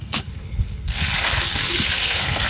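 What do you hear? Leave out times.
Water poured from a metal pot onto fish in a woven bamboo basket.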